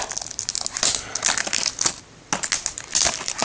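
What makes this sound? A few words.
plastic wrap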